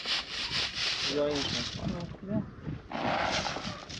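Sand being sifted through a hand sieve shaken back and forth, a fast, even rasping rhythm for the first two seconds or so. About three seconds in comes a longer scrape of a shovel in sand.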